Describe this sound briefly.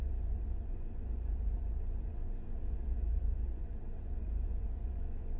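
Low, steady rumble of idling vehicle engines in stopped traffic, heard from inside a car.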